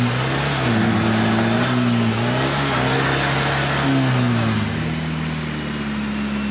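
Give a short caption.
Off-road 4x4 engine revving unevenly in repeated surges.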